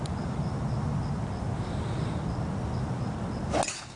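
A golf driver striking a ball off the tee: one sharp, loud crack near the end, over a steady low background noise.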